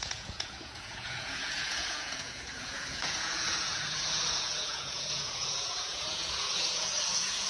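Model 313 series 3000 train running on the layout's track: a steady rushing whir of motor and wheels that swells and eases. There are a few light clicks near the start and one sharper click about three seconds in.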